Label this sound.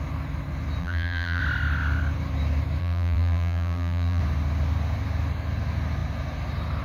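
junglefowl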